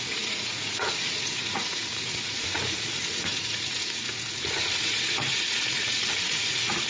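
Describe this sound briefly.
Pork pieces sizzling steadily as they fry in oil with garlic and onion, being browned, with scattered clicks and scrapes of a spatula stirring them in the pot.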